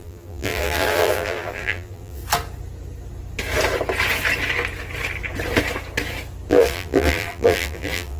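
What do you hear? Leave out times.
Shredded cabbage being dropped by hand and tipped from a plastic bowl into a wok of broth, soft rustling and pattering.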